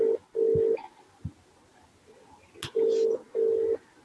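Telephone ringback tone: a low steady double ring, two short beeps close together, heard twice about three seconds apart, the sound of an outgoing call ringing at the other end. A single short click comes just before the second double ring.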